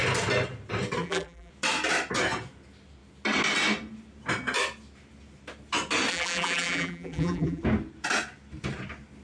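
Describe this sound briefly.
Dishes and cutlery clattering and clinking in irregular bursts as they are handled and stacked into a kitchen cupboard.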